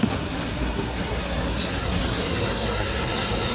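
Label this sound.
birds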